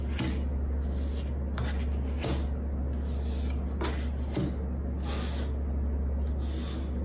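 Tarot cards being handled at a table, with three sharp card snaps about two seconds apart and a few softer taps, over a steady low hum.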